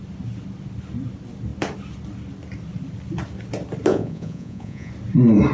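Double-edge safety razor strokes on lathered stubble: faint, scattered scratchy clicks, a few seconds apart. Near the end comes a short low murmur, louder than the clicks.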